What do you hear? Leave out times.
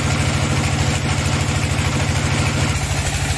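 Horizontal band sawmill running with its band blade sawing lengthwise through a teak log: a loud, steady machine drone under the hiss of the blade cutting the wood.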